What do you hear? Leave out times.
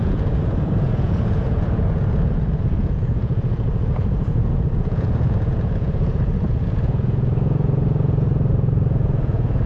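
Motorcycle ridden along a road.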